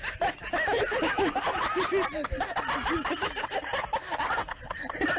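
Canned laughter: many people laughing together in overlapping bursts.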